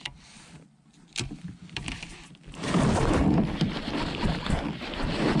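Two sharp clicks, then from about three seconds in a loud, continuous rush of rustling and clattering from the kayak and fishing tackle as the baitcasting rod is swept up in a hookset.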